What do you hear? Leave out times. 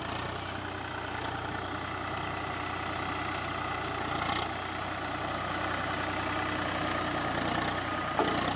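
Agri King 2055 tractor's diesel engine running steadily.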